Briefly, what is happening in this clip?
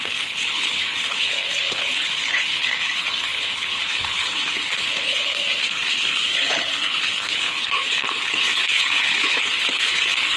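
Shredded cabbage and potato pieces sizzling steadily in hot oil in a metal pan. Frequent short clicks and scrapes come from a spatula stirring them.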